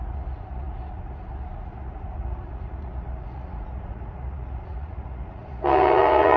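Low, steady rumble of the approaching train, then, about five and a half seconds in, the lead CSX SD70AH locomotive's air horn sounds a loud, sustained chord of several tones.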